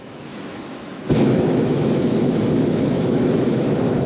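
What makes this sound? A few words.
balloon burner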